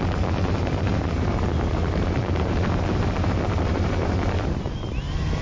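DJI Phantom 2 quadcopter's motors and propellers running, a steady buzzing rush heard close up with wind on the microphone. About four and a half seconds in it gets a little quieter and the motor pitch wavers up and down as the drone is grabbed by hand.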